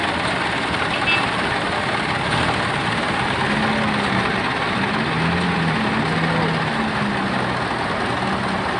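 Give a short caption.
Old tractor engines running.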